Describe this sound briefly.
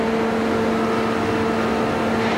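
Steady hum of factory machinery at a stainless steel sheet stacking and packing line.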